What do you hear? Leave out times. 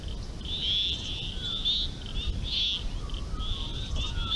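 A chorus of small frogs, their short, high chirping calls overlapping without a break, over a soft low rumble.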